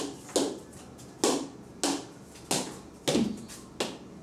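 A small ball hit back and forth between plastic beach paddles: about eight sharp hits, each half a second to a second apart, in a rally that keeps going.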